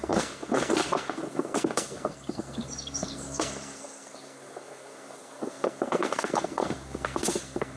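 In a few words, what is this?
handling noise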